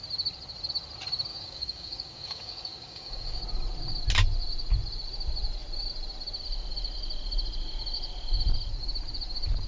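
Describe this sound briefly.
Crickets chirping steadily, a high, rapid pulsing trill.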